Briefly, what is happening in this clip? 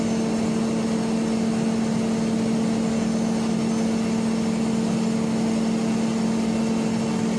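Steady machine hum: a constant low tone over an even hiss, from motor-driven equipment running without a break.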